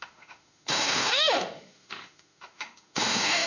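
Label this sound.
impact wrench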